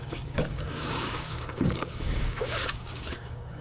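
A fabric-covered folding solar panel being handled and folded: soft rustling and scraping of its cloth cover, with two light knocks, one about half a second in and one about two seconds in.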